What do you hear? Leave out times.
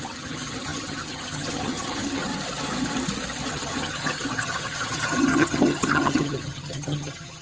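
1986 American Standard Cadet toilet flushing.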